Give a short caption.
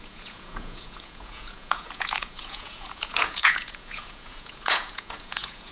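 Hands squishing and pulling slime, making faint sticky crackles and clicks.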